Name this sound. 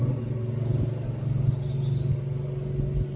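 engine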